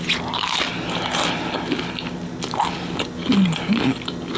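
A person biting and chewing crispy homemade pizza crust, with a scatter of sharp crunches, the loudest about a second in and again near three seconds.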